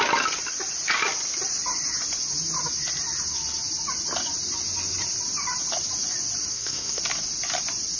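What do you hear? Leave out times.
A steady, high-pitched chorus of crickets, with scattered sharp wooden knocks from a hatchet splitting firewood and split pieces being handled.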